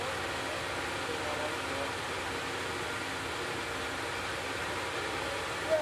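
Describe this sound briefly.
Steady running noise of an Amtrak passenger train standing at a station during a brief stop, an even hum and hiss.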